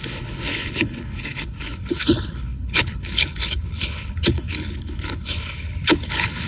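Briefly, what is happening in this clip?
Small high-carbon-steel folding survival shovel digging into hard, dry ground.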